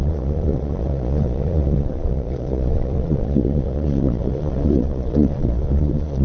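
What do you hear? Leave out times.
Wind buffeting the microphone on an open boat deck, a heavy low rumble.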